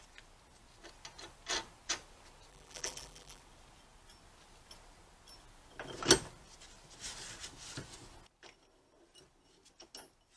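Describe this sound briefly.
An improvised slide hammer fitted to a seized rear wheel hub is being worked.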